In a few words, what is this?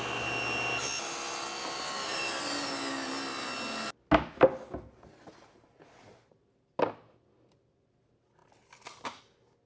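table saw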